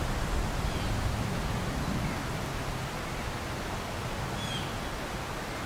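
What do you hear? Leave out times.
Strong wind.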